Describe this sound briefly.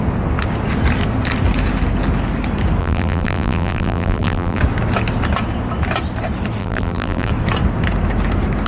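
Crinkling and crackling of a foil ration pouch of instant white rice being handled in a steel canteen cup.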